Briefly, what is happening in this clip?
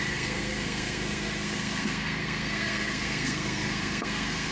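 A knife chopping into and splitting a sugarcane stalk on a wooden plank: a dozen or so sharp, short cracks at irregular intervals, several in quick pairs, over a faint steady hum.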